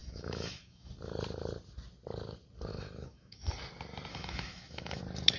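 Long-haired domestic cat purring close up, in rhythmic pulses a little more than once a second that run together in the second half.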